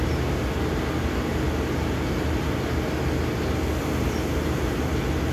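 Diesel railcar train's engines running steadily at the platform, a continuous low hum.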